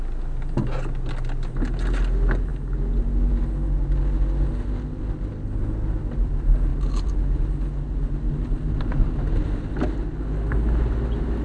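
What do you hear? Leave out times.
Car driving on a wet road, heard from inside the cabin.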